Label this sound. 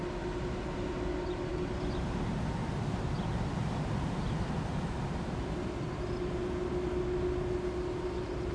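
ship engine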